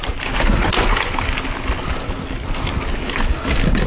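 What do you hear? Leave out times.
Mountain bike ridden fast down a dirt forest trail: tyres rumbling over the dirt, with frequent rattling knocks from the bike as it hits bumps.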